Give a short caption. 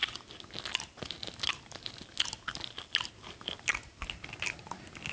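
Close-miked biting and chewing of a ripe mango slice dusted with chilli: a dense run of sharp mouth clicks and smacks.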